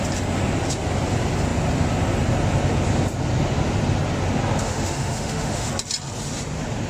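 Steady hum and whir of factory machinery, likely the hydraulic press's power unit running, with a few light clicks as metal parts are handled, about half a second in and again toward the end.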